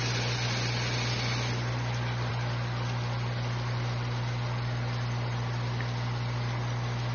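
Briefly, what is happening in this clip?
Steady low hum with a hiss, typical of an aquarium air pump running.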